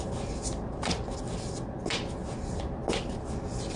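Tarot deck being shuffled by hand, the cards brushing softly between the hands, with three crisp slaps about a second apart.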